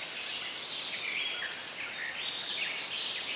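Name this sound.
songbird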